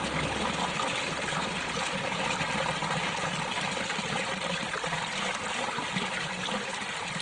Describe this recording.
At the main street listening to the sound of a more modern 70's style fountain. Parallel some cars passing by. soundmap d - social ambiences, water sounds and topographic feld recordings